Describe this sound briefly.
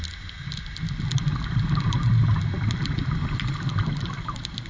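Scuba diver breathing underwater: a short regulator hiss on each inhale.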